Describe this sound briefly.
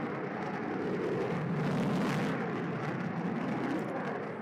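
Military jet passing overhead.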